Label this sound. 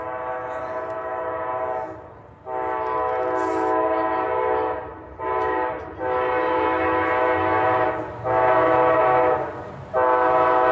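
train horn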